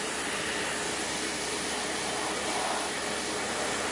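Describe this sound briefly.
Kärcher K2 Compact 1400-watt electric pressure washer running steadily, its motor and pump droning under the hiss of the water jet spraying across timber decking to strip green paint.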